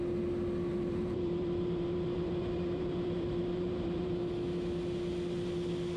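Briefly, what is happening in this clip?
Mobile grain-rolling lorry running steadily, sucking barley from the heap through its intake hose and rolling it, with a constant machine hum over the rush of grain and air.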